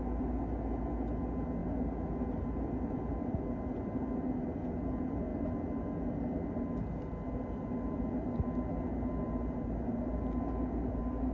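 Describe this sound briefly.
Airbus A320 jet engines running steadily in flight, heard from inside the cabin beside the wing. A constant loud rumble with a steady hum and whine on top that doesn't change.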